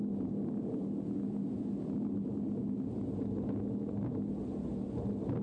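Distant fireworks barrage, the many explosions merging into a continuous low rumble with faint crackling.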